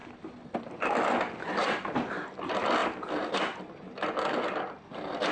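The plastic seat of a Bright Starts Around We Go activity station rattling and clacking as it is pushed around its track, in a series of uneven bursts.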